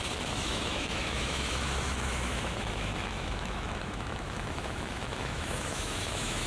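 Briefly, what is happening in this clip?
Heavy rain falling steadily on pavement and surfaces.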